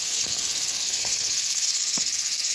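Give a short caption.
A chorus of cicadas singing a steady, shrill, finely pulsing drone.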